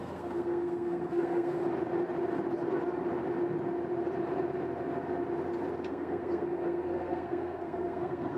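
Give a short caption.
Onboard running sound of a Tobu 20000 series subway train between stations in the tunnel: a steady rumble of wheels on rail and car body.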